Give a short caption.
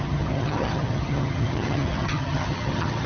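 Battered fish deep-frying in a karahi of hot oil over a gas burner: a steady sizzling hiss with a low hum under it, broken by a few sharp clinks of utensils.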